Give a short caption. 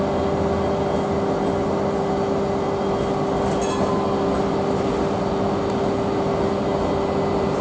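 Utrecht SIG light-rail trams and road traffic. A tram passes over street track amid traffic noise.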